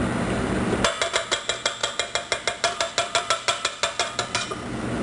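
Rapid, evenly spaced clicking, about six clicks a second, which starts about half a second in and stops shortly before the end, over a faint steady hum.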